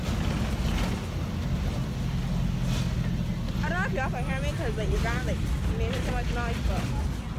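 Steady low rumble of a city bus's engine and running gear, heard from inside the passenger cabin, with a few brief clicks in the first half.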